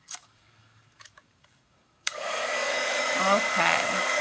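Craft embossing heat gun switched on about halfway through, then blowing steadily: a loud rush of hot air with a steady motor hum and whine, melting gold embossing powder on the card. Before it, a few faint taps.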